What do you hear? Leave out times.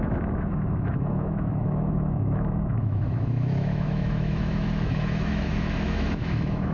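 Yamaha snowmobile engine running under way, its pitch drifting up and down with the throttle over a heavy low rumble.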